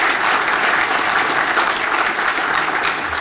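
Audience applauding, the clapping dying down a little near the end.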